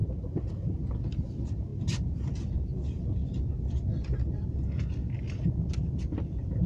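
Passenger train carriage running at speed, heard from inside the compartment: a steady low rumble of wheels on rail, with irregular light clicks and rattles throughout.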